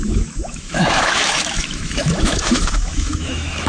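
Water splashing and trickling, with a short splash about a second in.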